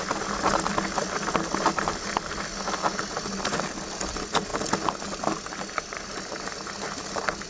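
Diamondback Mason Pro hardtail mountain bike rolling over a rough dirt and gravel trail: tyres crunching on loose stones, with irregular clicks and knocks from the bike over the bumps.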